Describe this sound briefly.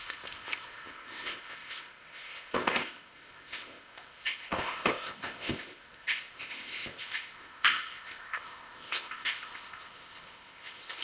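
Irregular crackling and crunching handling noises: scattered sharp crackles.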